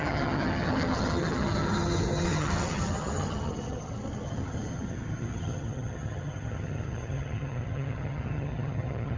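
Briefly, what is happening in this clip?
Dassault Falcon 50 business jet passing low overhead on landing approach.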